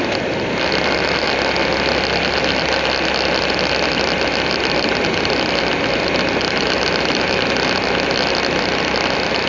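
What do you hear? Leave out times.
Buell 1125R V-twin motorcycle engine running at road speed under heavy wind rush on the bike-mounted camera.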